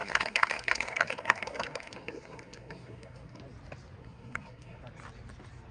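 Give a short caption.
Spectators clapping and cheering, with whoops, as a runner's placing is announced.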